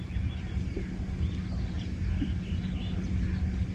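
A small boat's motor running with a steady low hum and rumble. Birds call over it in short, repeated chirps.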